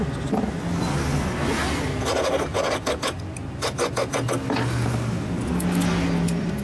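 Quick runs of small metallic clicks and rattles as a freshly cut key is handled and pushed into a brass two-track Yale-type lock cylinder to test it, over a steady low hum.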